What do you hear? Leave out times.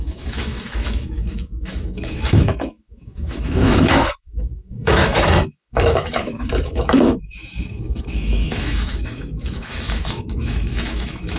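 Paper or plastic wrapping being handled and cut at a kitchen counter: irregular rustling and crinkling, with several sharp louder rips scattered through.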